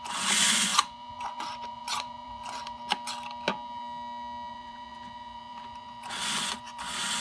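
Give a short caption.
Vintage Aurora Model Motoring slot car transformer humming steadily with a high tone.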